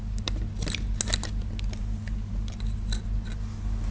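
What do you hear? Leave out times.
Scattered small clicks and taps of a phone tripod and its Bluetooth remote being handled and adjusted, over a steady low hum.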